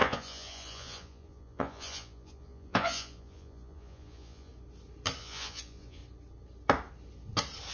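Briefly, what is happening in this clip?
Metal bench scraper scraping and lifting crumbly cookie dough across a hard countertop, in irregular strokes with several sharp clacks of the blade against the counter.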